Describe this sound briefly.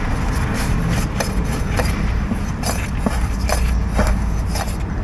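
Wing nut being turned down by hand on the centre stud of a 1977 Mazda B1600's metal air cleaner lid, giving small, scattered metal clicks and taps over a low background rumble.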